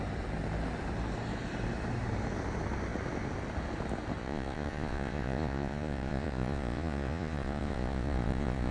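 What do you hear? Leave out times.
Heavy rain pouring onto a flooded street, with cars driving through the standing water and their tyres hissing and spraying.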